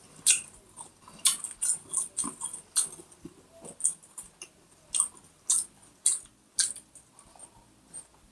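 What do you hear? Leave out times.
Close-miked chewing of crispy food.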